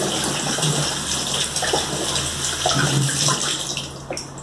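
Kitchen tap running water into a plastic Tupperware canister as it is rinsed, with a few light knocks as the container is handled. The running water fades near the end.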